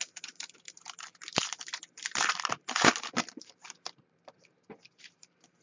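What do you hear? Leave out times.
Foil trading-card pack wrapper crinkling and tearing as a pack is opened, with cards being shuffled and handled.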